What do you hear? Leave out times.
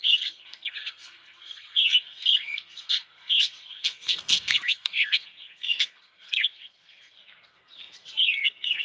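Budgerigars chirping and chattering in a dense run of short, high calls.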